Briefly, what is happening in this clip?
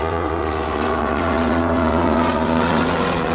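Quicksilver Sport II ultralight's two-stroke engine and pusher propeller droning steadily in flight.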